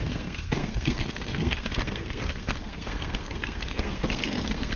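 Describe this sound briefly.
Mountain bike riding down a dirt trail: continuous wind buffeting the microphone over tyre noise on the ground and a constant light rattling of the bike.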